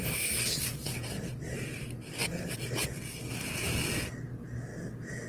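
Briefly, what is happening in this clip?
Jindo-mix dog breathing softly through its nose while lying dozing on the floor.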